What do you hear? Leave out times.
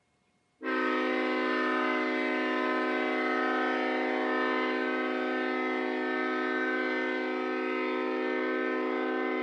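Leslie S5T variable-orifice five-chime locomotive air horn blowing a steady chord.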